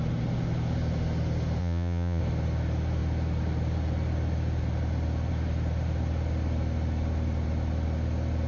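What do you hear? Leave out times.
Steady drone of a light propeller airplane's engine and propeller heard from inside the cabin.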